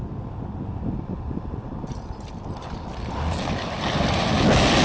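A concrete silo, its base notched out, giving way and crashing to the ground: a low rumble swells into a loud crash of falling concrete about three and a half seconds in, loudest near the end. Low wind noise on the microphone before it.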